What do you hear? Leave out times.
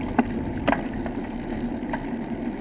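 Bicycle rolling along a wooden plank boardwalk: a steady rumble of tyres on the boards.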